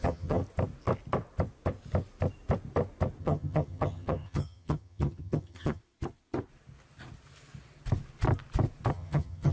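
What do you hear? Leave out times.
Meat cleaver chopping raw lamb on a wooden cutting board, mincing it by hand.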